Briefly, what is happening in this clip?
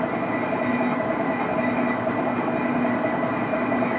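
1982 Tuda Jumbo 1250/4000 engine lathe running under power: a steady mechanical running noise from its drive and gearing, with several steady whining tones over it.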